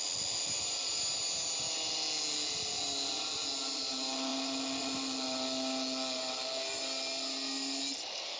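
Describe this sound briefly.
Corded angle grinder cutting through steel rebar.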